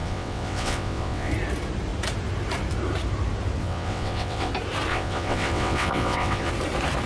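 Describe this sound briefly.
Scattered crunches, scrapes and sharp clicks of soil and grit being worked at the base of a freshly set wooden post.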